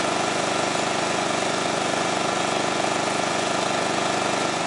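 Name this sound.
generator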